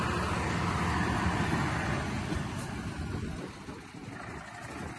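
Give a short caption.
1996 Mercedes-Benz 1824 dump truck's six-cylinder diesel engine running steadily, with a higher-pitched hum over it, while the hydraulic tipper body lifts.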